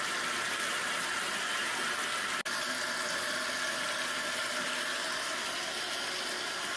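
Bathtub faucet running, water pouring steadily into a filling tub. The sound cuts out for an instant about two and a half seconds in.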